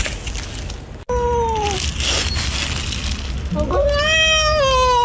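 Cat meowing: a short meow that falls in pitch about a second in, then a long drawn-out meow that rises and then falls, ending near the end.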